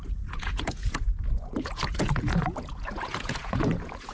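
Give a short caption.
Sea water slapping and splashing against the hull of a drifting jet ski, in uneven surges.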